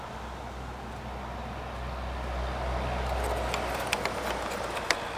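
Low rumble of a vehicle engine that swells through the middle and then eases off, with a few light clicks of plastic trim being handled in the second half.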